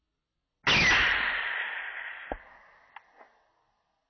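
A single shot from a .243 rifle: one sudden loud crack about a second in, rolling away over about two seconds. It is followed by a sharp knock and two faint clicks.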